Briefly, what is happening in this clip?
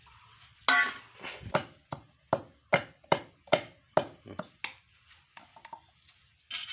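Steel plate and steel tumbler clinking and knocking as they are handled on a concrete floor.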